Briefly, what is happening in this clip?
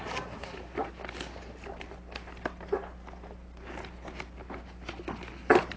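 Handling noises: a scatter of light clicks, knocks and rustles as objects are picked up and set down.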